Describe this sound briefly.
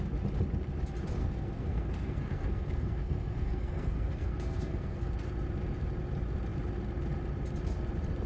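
Car driving over a snow-covered road, heard from inside the cabin: steady engine and tyre rumble, with a few short knocks along the way.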